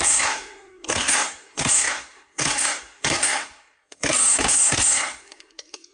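CZ Skorpion Evo 3A1 9mm submachine gun firing six short full-auto bursts in quick succession at a very high rate of fire, the last burst the longest. The last burst empties the magazine.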